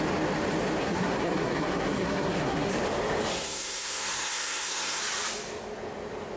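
Diesel locomotive engine running with a steady drone as the train pulls out. About three and a half seconds in, a loud hiss of air cuts in for about two seconds, and the engine sound is quieter after it.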